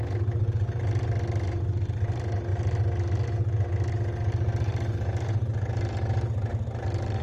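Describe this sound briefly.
High-pressure car-wash washer running: its electric motor and plunger pump hum steadily at one even pitch, with light ticking over the top.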